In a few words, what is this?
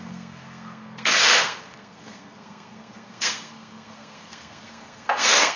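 hammer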